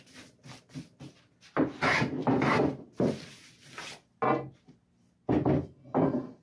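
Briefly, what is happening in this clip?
Hand plane shaving a cherry board to flatten its high spots.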